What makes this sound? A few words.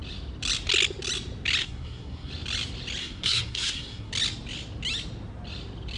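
animal call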